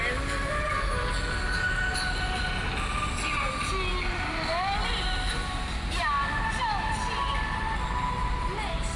榮星公園, Taipei City - walking in the Park
Walking through the park in the morning, Traffic Sound, Environmental sounds
Binaural recordings
Taipei City, Taiwan, 27 February, ~07:00